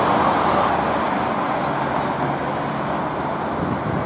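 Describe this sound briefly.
Road traffic.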